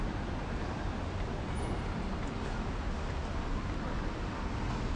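Steady city street traffic noise: a continuous rumble of passing vehicles with no distinct single event.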